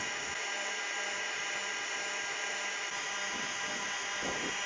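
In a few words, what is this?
belt grinder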